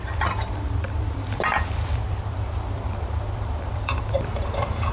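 A few sharp clinks and knocks of a spoon against steel dishes and a wooden mortar, the loudest about one and a half seconds in with a short metallic ring, over a low steady hum.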